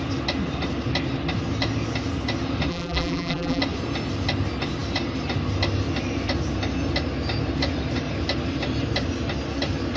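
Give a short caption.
Engine idling steadily, with a fast, even ticking over a constant low hum.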